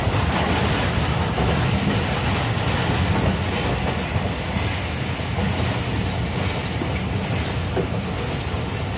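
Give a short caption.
Passenger train wheels running over rail joints and pointwork as the train pulls out through a station yard: a steady rumbling clatter.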